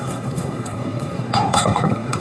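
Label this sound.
grater on glass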